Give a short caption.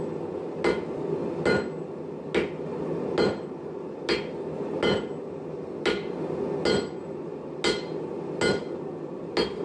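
Two sledgehammers taking turns striking a hot Damascus billet on an anvil to forge-weld its layers.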